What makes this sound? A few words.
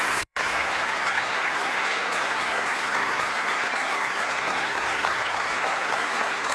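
applause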